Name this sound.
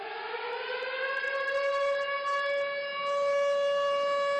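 siren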